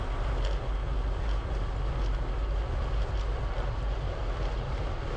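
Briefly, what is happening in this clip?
Steady wind rumble on the microphone of a camera riding on a moving bicycle, with a few sharp clicks scattered at irregular intervals.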